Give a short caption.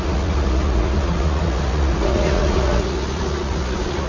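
Engine rumble and wind noise from a ride on the harbour, in several clips cut together.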